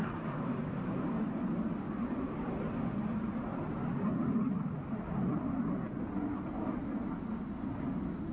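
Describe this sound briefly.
Distant F-35 Lightning fighter jet circling overhead, its afterburning turbofan engine making a steady low rumbling roar.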